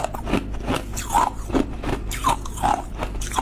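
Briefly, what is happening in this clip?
Hard ice cubes bitten and chewed right at a clip-on microphone: a dense, unbroken run of crunches.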